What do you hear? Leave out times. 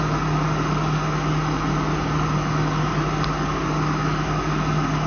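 A steady low hum, like an appliance or fan running in the room.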